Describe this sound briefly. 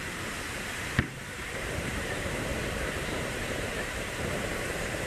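Fireworks shells bursting high overhead.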